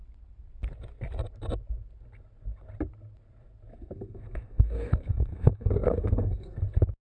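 Underwater water noise and handling knocks from a camera held beneath the surface, heard as a low rumble with irregular thuds and sloshing surges. It grows louder in the second half and cuts off suddenly near the end.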